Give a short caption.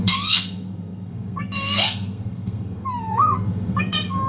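Indian ringneck parakeet calling: about a dozen short squawks and rising, whistle-like chirps at irregular intervals.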